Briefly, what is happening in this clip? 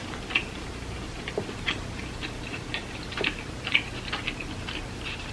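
A person chewing broiled lobster tail meat, with many short mouth clicks at an uneven pace.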